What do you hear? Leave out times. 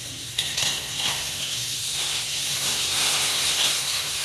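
Chicken breasts searing in a hot skillet of olive oil and sun-dried tomato oil: a steady sizzle.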